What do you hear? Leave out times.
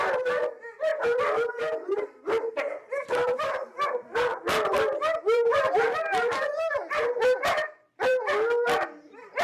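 Several husky-type dogs howling together in wavering, overlapping howls, broken by sharp barks and yips, with a few brief lulls.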